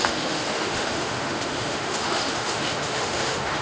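Two miniature dachshund puppies play-fighting on grass: faint puppy noises and scuffling over a steady hiss, with a few short, sharp sounds right at the start.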